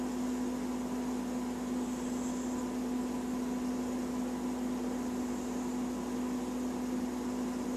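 A steady low hum, one constant tone over a faint hiss, unchanging throughout.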